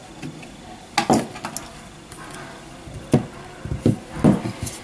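A OnePlus 7T's glass back cover clicking and knocking against the phone's frame and the work surface as it is handled and fitted in place: a sharp tap about a second in, then a cluster of three or four near the end, the last the loudest.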